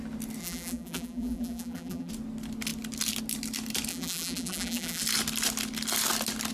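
Plastic and foil trading-card pack wrappers crinkling and crackling as they are handled and torn open, in irregular bursts that get busier past the middle. A steady low hum runs underneath.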